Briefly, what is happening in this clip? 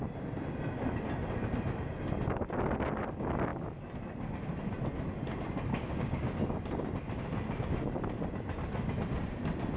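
Freight train cars, boxcars and centerbeam flatcars, rolling past close by: a steady, loud noise of steel wheels running on the rails.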